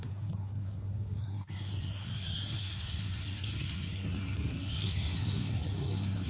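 Arrma Senton RC truck's 5200 kV brushless motor whining as it drives, the pitch wavering and then climbing as it speeds up about two-thirds of the way through, over a steady low rumble.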